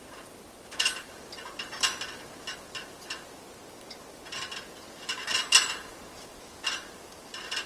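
Irregular short clicks and scrapes of hand work on the roof, about one or two a second, with the sharpest click about five and a half seconds in.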